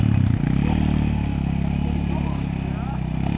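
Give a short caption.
Quad bike engine revving up and down as the rider throws it about and pops a wheelie; the pitch climbs and falls in long sweeps.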